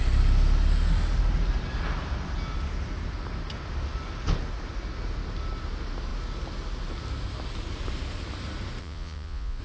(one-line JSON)
{"title": "cologne, karthäuser wall, bell of nearby cloister and traffic", "date": "2009-08-02 15:18:00", "description": "cloister bells vanishing in the street traffic\nsoundmap nrw: social ambiences/ listen to the people in & outdoor topographic field recordings", "latitude": "50.92", "longitude": "6.96", "altitude": "53", "timezone": "Europe/Berlin"}